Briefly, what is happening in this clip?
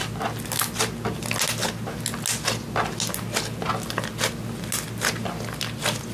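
Hands kneading and pressing sticky clear slime mixed with eyeshadow, giving a run of sharp pops and clicks as trapped air squelches out.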